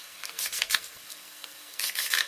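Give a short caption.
Cordless drill driver running screws into a pine board in four short bursts, with a few knocks of wood and tools being handled between them.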